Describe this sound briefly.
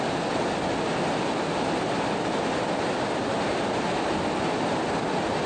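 Tall waterfall plunging down a rock face, a steady, deep rush of falling water that does not change.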